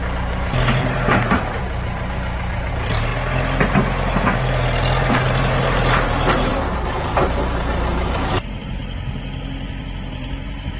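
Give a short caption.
Orange Kubota tractor's diesel engine running steadily as its front dozer blade pushes an uprooted tree stump through loose soil, with scattered sharp knocks and cracks.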